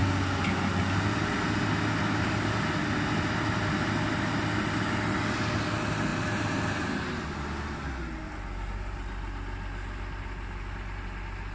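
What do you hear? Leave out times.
Komatsu PC200 hydraulic excavator's diesel engine running close by while the machine works.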